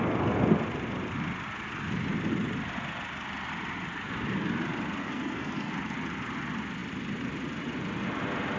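Lockheed C-130J Hercules' four turboprop engines and propellers running at high power as the aircraft rolls across a dirt strip, heard as a loud, even rushing noise. There is a brief sharp jump in loudness just under half a second in.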